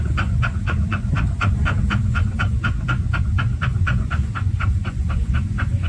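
Beagle panting rapidly and steadily, about five quick breaths a second, faint.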